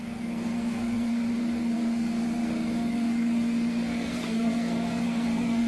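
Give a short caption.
An engine running steadily at a constant speed.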